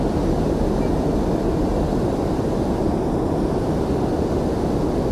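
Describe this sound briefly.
Steady low rumble of wind buffeting the microphone and choppy water around a small fishing boat, with no distinct events.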